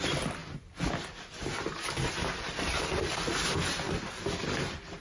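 Rummaging through a black fabric backpack: nylon rustling with soft knocks of things shifting inside, loudest a little under four seconds in.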